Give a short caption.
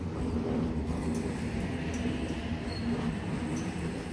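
Double-deck electric suburban train rolling past over the points.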